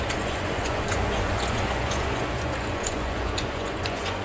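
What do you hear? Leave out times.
Close-up eating sounds: chewing with wet mouth clicks and smacks as rice and mutton curry are eaten by hand.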